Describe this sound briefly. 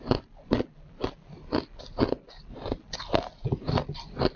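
Close-up crunching and chewing of mouthfuls of refrozen white crushed ice, a fast, uneven run of sharp crunches.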